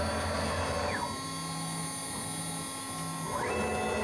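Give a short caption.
CNC router spindle running at a steady whine while its small tapered bit carves a relief into a wooden board.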